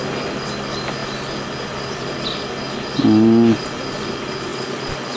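Crickets chirring steadily in the background, a faint high even tone over a steady hiss. A low voice makes one short sound about three seconds in.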